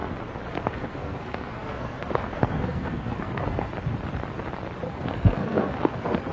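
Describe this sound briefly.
Hiss and crackle from an old optical film soundtrack.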